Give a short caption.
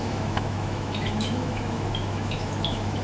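Vinegar shaken from a glass bottle onto a salad.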